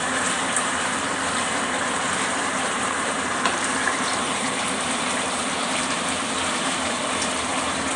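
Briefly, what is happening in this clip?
Onion-and-tomato masala frying in oil in a kadai: a steady sizzle and bubbling as the paste cooks down until the oil separates.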